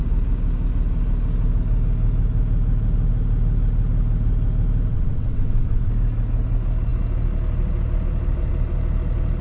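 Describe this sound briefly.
The Mercedes-Benz diesel engine of a 2007 Sterling quad-axle dump truck idling steadily, heard first from inside the cab.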